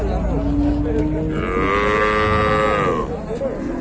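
A cow mooing once: one long call of nearly three seconds that swells and rises in pitch about a second in, then drops away near the end.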